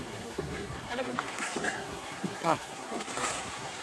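Water and wind noise aboard a paddled wooden shikara on a lake, under quiet talk; a short spoken "haan" comes near the end.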